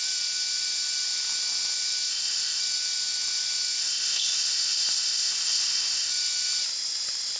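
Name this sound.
hand tap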